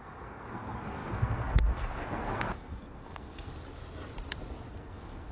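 Wind buffeting the microphone outdoors: a rush of noise with low rumble that swells about one and a half seconds in and drops off sharply soon after, then a quieter steady hiss.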